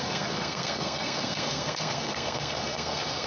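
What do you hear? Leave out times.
Hot oil sizzling and crackling as tofu deep-fries in a wok.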